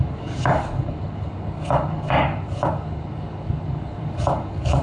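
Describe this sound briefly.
Chef's knife chopping garlic and slicing red onion on a wooden cutting board: irregular sharp knife strikes on the board, in runs of quick strokes with short pauses.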